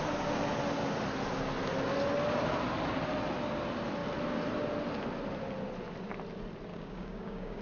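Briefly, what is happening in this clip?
A Nissan Navara four-wheel drive's engine running on a gravel track. First comes a steady low engine and road rumble heard on board.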